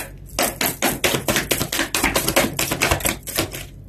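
A tarot deck being shuffled by hand: a fast run of crisp card-on-card slaps, about six a second, that stops shortly before the end.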